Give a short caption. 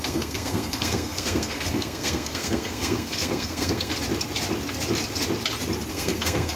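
Old Ruston diesel engine running steadily: a quick, even beat over a hiss.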